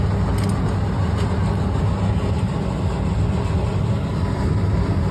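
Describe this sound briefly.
Fisher & Paykel ED55NZ clothes dryer running: a steady motor hum with the drum turning a load of clothes.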